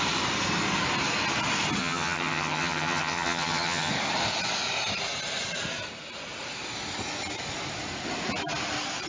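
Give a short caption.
LMS Black Five steam locomotive 45212 passing close by.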